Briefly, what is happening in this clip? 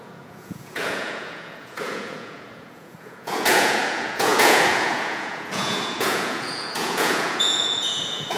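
Squash rally: the ball hit by rackets and smacking off the court walls, a couple of strikes early on.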